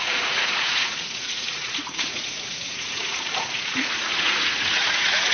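Water gushing steadily from a hose onto a wet floor as a cowshed is washed down.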